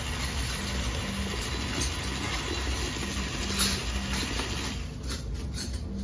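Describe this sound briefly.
A small motor humming steadily.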